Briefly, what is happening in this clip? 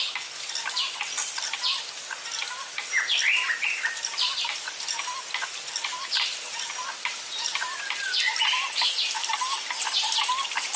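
Several wild birds chirping and calling, with short bright chirps and quick gliding notes.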